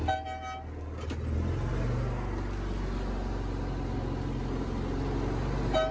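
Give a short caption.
Diesel locomotive engine rumbling, with several short horn toots.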